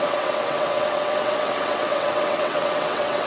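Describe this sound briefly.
Steady whirring hiss with a constant whine from a running welding machine during TIG tack welding of stainless steel, with a few faint metal clicks and taps.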